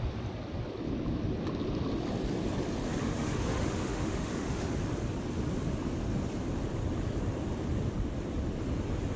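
Wind buffeting the microphone over surf washing among shoreline rocks, a steady, gusty rush.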